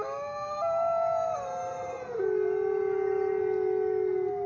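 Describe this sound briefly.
Several coyotes howling together: long, steady howls held at different pitches and overlapping.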